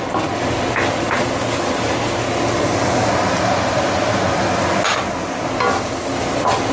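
Chili spice paste sizzling in oil in a stainless steel wok, being sauteed until fragrant. A wooden spatula scrapes and knocks against the pan a few times about half a second in, and again near the end.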